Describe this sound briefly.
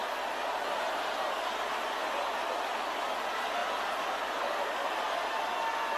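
A congregation praying aloud all at once: many overlapping voices blending into a steady, dense babble with no single voice standing out.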